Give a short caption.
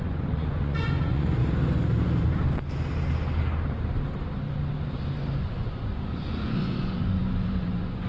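Road traffic running steadily.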